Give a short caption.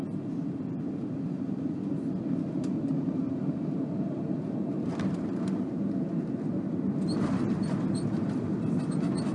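Cabin noise of an Airbus A330-200 landing.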